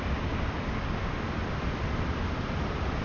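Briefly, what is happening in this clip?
Steady din of city traffic from the streets far below: engines and tyres blended into one even wash, with no single vehicle standing out.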